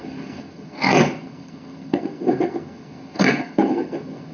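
Large metal fabric shears snipping through the seam allowance at the corner of two layers of sewn fabric. There are two crisp cuts about two seconds apart, with light clicks of the blades between them.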